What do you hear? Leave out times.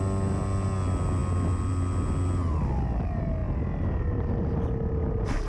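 Radio-controlled motor glider's nose motor and propeller whining, heard on board with airflow rushing over the airframe.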